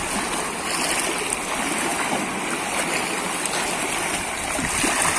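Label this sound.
water splashing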